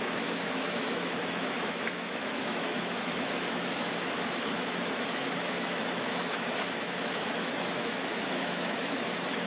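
Steady rushing noise of fans or ventilation in the room, with a few faint clicks from the clear plastic air baffle being handled and seated over the processors and memory of an HP ProLiant DL380p Gen8 server.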